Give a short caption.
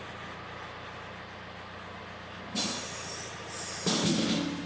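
Compact tractor engine running steadily.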